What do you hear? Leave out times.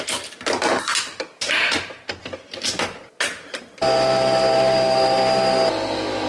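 Kitchen sounds of making an iced coffee.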